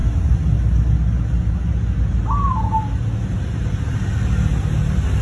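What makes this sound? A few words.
zebra dove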